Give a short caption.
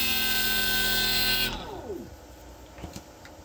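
Ebike rear hub motor spinning with no load, wheel off the ground, driven by a sine-wave controller that has self-learned its timing without hall sensors; it whines smoothly.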